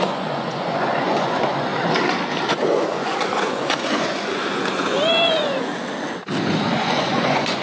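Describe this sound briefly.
Skateboard wheels rolling over a concrete skatepark, with sharp clacks of the board hitting the concrete at irregular intervals throughout.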